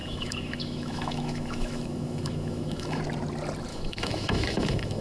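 Fishing kayak under way, its drive giving a steady low hum that stops about three and a half seconds in, followed by a few sharp knocks.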